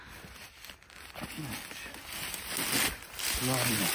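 Rustling and crinkling of a padded jacket and handling noise as a man climbs down holding a cock pheasant against his chest, building up after a quiet first second, with a short low voiced sound near the end.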